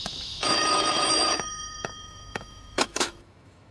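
An old-style desk telephone's bell rings once for about a second, starting just under a second in, and its ring dies away. About three seconds in, two sharp clicks follow as the receiver is lifted.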